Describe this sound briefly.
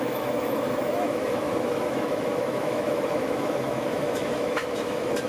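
Steady background din: a continuous rumbling noise with faint voices mixed in, drowning out the quiet handling of the samosa filling.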